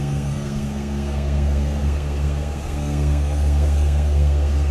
Maribor, Pohorje ropeway - ground station
sound of the Pohorje ropeway ground station, the whole structure is resonating. most arriving cabins are empty, the departing ones are crowded by downhill bikers.
(SD702, DPA4060)